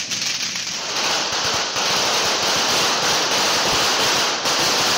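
Street fireworks going off: a dense, rapid crackling of firecrackers that grows much louder about a second in.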